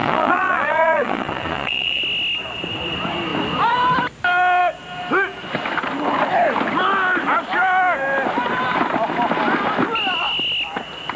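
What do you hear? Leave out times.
Players and coaches shouting across a football field during a scrimmage play, with a few sharp knocks.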